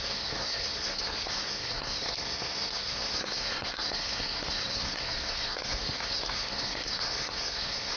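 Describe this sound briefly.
Light rain pattering: a steady hiss with scattered, irregular sharp taps of drops.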